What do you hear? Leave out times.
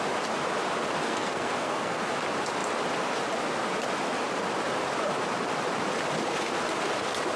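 Red Creek's water rushing steadily at a stream crossing, heard close up, with scattered small clicks and knocks over the rush.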